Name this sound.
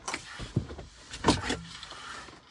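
water bottle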